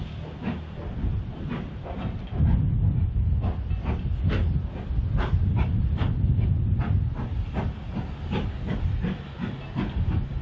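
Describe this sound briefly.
GWR Manor-class 4-6-0 steam locomotive No. 7827 working a train, with steady exhaust beats and the wheels clicking over the rail joints.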